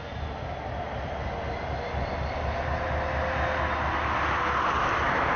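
Norfolk Southern diesel-electric locomotive with a slug unit, its diesel engine running with a low, steady rumble. A hiss swells up over the last couple of seconds.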